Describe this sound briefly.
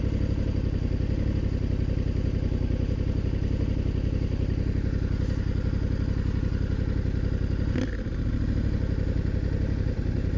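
Yamaha Ténéré 700's parallel-twin engine turning over steadily at low revs.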